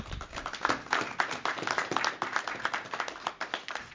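Applause: a group of people clapping steadily.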